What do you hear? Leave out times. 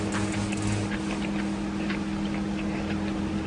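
A metal fork picking at baked fish in an aluminium-foil packet while eating, with a few sharp clicks.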